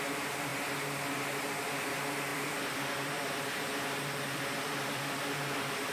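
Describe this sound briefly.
Twin turboprop engines of an E-2 Hawkeye running with propellers turning, a steady hum with a strong low tone over a hiss.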